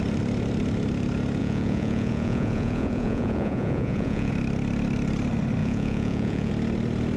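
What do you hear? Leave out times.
Racing kart's single-cylinder engine running at full throttle, heard from on board, its pitch climbing slowly along the straights and dropping sharply a few times as the kart slows for corners.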